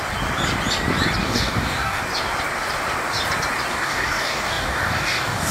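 Eurasian tree sparrows chirping: many short, quick chirps scattered throughout, over steady background noise.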